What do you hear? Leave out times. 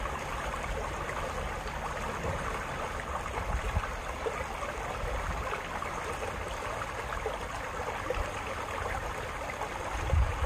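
Shallow stream running over stones, a steady water hiss.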